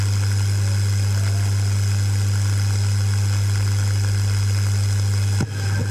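Loud, steady low electrical hum from the hall's public-address system, a buzz that stays at one pitch while nobody speaks. A click sounds at the start and there is a brief dropout with a click about five and a half seconds in.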